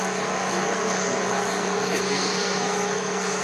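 Steady outdoor ambience: a continuous high insect drone over a steady low hum.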